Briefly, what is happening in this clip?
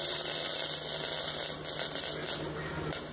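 Wire-feed (MIG) welding arc running with a steady hiss as a bead is laid on a steel bracket.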